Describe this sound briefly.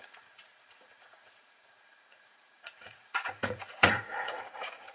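Precision screwdriver turning small screws into the plastic body of an Instax Wide 300 camera, giving faint scattered ticks.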